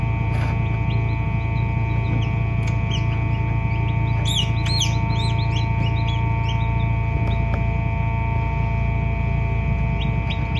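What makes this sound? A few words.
chick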